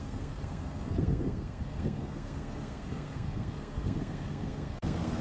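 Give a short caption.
Wind buffeting the microphone over the rushing splash of the Merlion fountain's water jet falling into the bay.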